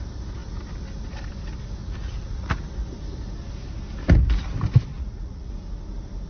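Car idling with a steady low rumble; a sharp click about two and a half seconds in, then a heavy thump about four seconds in followed by two lighter knocks: the car's door being shut as someone gets in.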